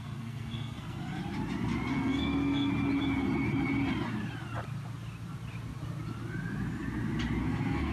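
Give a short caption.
Peterbilt 320 garbage truck with an Amrep automated side-loader body working carts down the street.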